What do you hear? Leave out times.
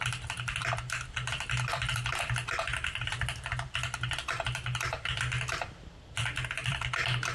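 Fast, continuous typing on a Keychron Q3 mechanical keyboard with lubed Gateron G Pro Brown switches, foam and tape modded.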